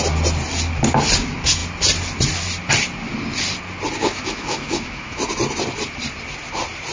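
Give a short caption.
Wooden pencil scratching on notebook paper in quick, faint shading strokes.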